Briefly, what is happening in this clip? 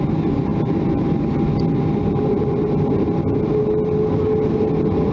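Cabin sound of a Boeing 737-400 on the ground, its CFM56 engines running steadily at low power.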